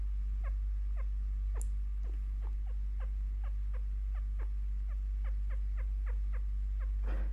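A pet chinchilla chirping: a long run of short, quick downward-sliding chirps, about two or three a second, over a steady low hum, with a brief rustle near the end. These are chinchilla contentment chirps, made while the chinchilla is being scratched and given attention.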